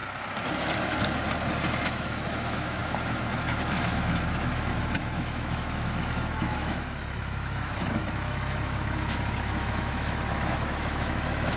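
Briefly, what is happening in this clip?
Compact tractor engine running steadily while its front-loader bucket scrapes along a concrete pad, pushing up hay with a crunching, scraping noise.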